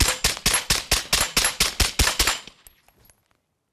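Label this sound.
suppressed pistol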